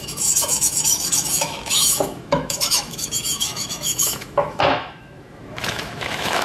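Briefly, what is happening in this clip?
Paper towel rubbed along a chef's knife blade, crinkling and scraping in several strokes as it wipes oiled jackfruit sap off the steel.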